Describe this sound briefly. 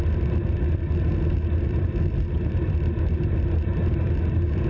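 Wind rushing over a bicycle stem-mounted GoPro's microphone during a high-speed road descent: a loud, steady, deep rumble with no breaks.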